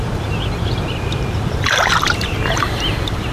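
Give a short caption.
Water lapping and trickling around a bass held by the lip at the side of a boat.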